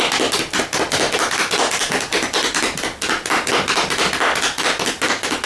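Hand drum roll: a pair of hands patting rapidly and alternately on a surface, a quick unbroken run of slaps.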